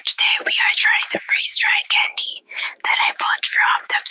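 A woman whispering close into an AirPod earbud used as a microphone, in quick unvoiced phrases with short gaps.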